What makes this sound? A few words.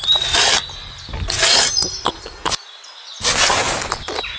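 trowel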